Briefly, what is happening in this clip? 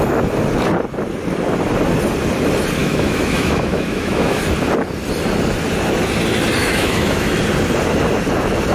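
Wind rushing over the microphone of a moving vehicle, with a steady low rumble of road and engine noise.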